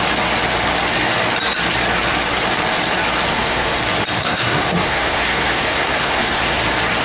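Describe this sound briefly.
Chicken, liver and heart stir-fry sizzling steadily in a frying pan as sauce is spooned in, with a few light clicks of the spoon.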